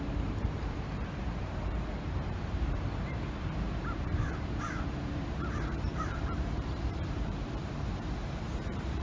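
Steady wind blowing over the open canal path, a noisy rush with a low rumble. About halfway through, a few short bird calls sound in the distance.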